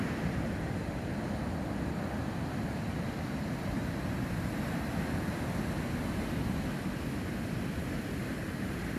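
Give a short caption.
Pacific Ocean surf breaking and washing up a sand beach: a continuous rushing roar that swells and eases as each wave breaks.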